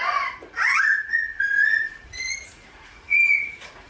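High-pitched whistling: a note that slides up into a held tone, then two shorter, slightly higher notes.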